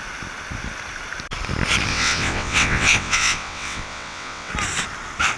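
Fast-flowing mountain river rushing over rocks, with louder splashing from about one and a half to three and a half seconds in and again near the end as hikers wade through the current.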